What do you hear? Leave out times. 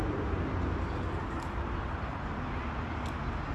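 Town street ambience: a steady, low rumble of road traffic.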